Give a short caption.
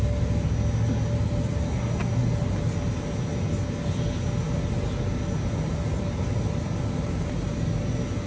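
Steady low vehicle rumble with a faint constant hum running through it.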